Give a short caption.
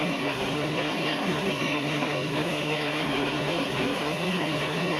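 Siemens front-loading washing machine running, its drum spinning at a steady speed: an even motor hum with several steady tones over a whir.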